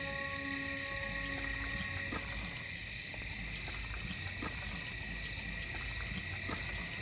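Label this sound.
cricket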